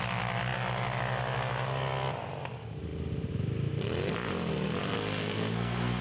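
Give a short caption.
Sport ATVs (quads) drag racing up a sand hill, their engines revving hard at full throttle with the pitch rising through the gears.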